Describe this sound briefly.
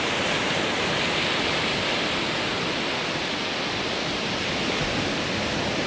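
Ocean surf breaking and washing up the beach, heard as a steady rushing hiss that swells and eases slowly.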